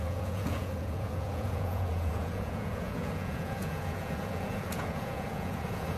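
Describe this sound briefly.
Tracked excavator's diesel engine running with a steady low hum, with scattered sharp clicks and knocks.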